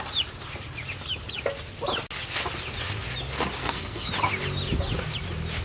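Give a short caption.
Chickens clucking, over the crinkle and rustle of a plastic bag worn as a glove while rubbing marinade into meat.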